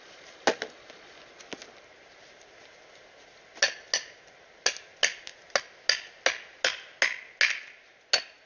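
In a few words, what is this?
hatchet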